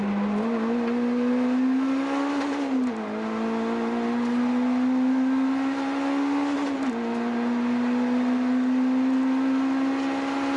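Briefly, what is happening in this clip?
Honda Integra DC5's 2.0-litre four-cylinder engine at hard throttle, heard from inside the cabin. Its note climbs steadily and drops sharply at each upshift.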